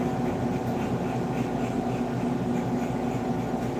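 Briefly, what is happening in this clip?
Steady electric motor hum with several constant pitches, unchanging throughout, with a few faint ticks over it.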